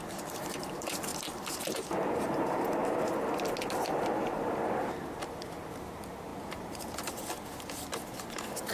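Screwdriver backing out the sun visor's mounting screws in a car headliner: many small, irregular metallic clicks and scrapes. A louder stretch of rubbing noise runs from about two to five seconds in.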